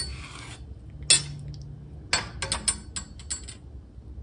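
Sharp clicks and light taps of sliced tomato halves being handled on a wooden cutting board: one tap about a second in, then a quick run of small clicks between about two and four seconds in.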